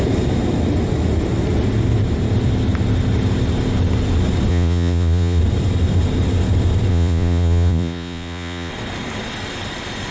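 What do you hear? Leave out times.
Belanger Saber touch-free car wash running a pre-soak pass, heard from inside the car: a loud, steady rumble of the machine and its spray on the roof and glass.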